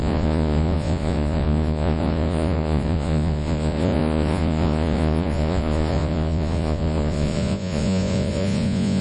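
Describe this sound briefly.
Quadcopter's electric motors and propellers droning steadily, heard from a camera mounted on the airframe.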